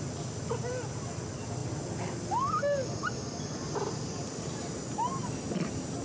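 Macaques giving a few faint, short squeaky coos that rise and fall in pitch, the loudest a little over two seconds in, with a couple of sharp clicks near the end.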